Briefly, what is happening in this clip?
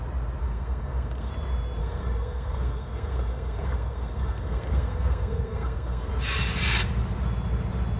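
Norfolk Southern diesel locomotive running.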